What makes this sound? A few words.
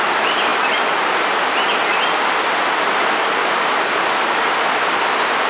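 cock-of-the-rock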